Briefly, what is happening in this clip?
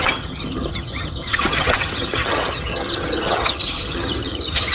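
Birds chirping in the background over low outdoor noise, with a few sharp clicks scattered through.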